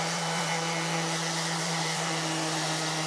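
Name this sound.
orbital sander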